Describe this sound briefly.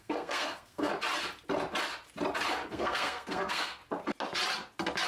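A few light knocks as a wooden hand plane is handled.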